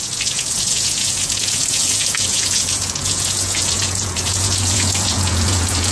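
Water splashing and spattering over the charred skin of a fire-roasted pig as the ash is washed off, full of fine spatters, over a steady low hum that grows louder about three and a half seconds in.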